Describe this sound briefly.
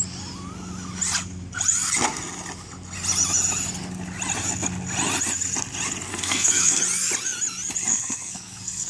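Radio-controlled monster truck driving over grass and dirt, its motor giving a high-pitched whine that rises and falls again and again with the throttle.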